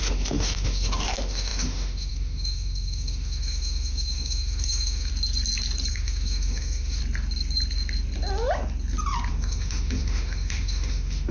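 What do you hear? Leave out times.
Miniature dachshund puppies whimpering.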